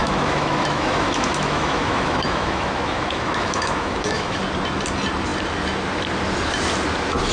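Light, scattered clinks and taps of a metal spoon and chopsticks against a ceramic noodle bowl while eating, over a steady background noise, with a brief louder noise near the end.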